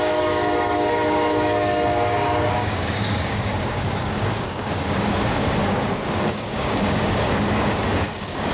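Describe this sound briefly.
Diesel freight locomotive horn blowing at a grade crossing: a short break.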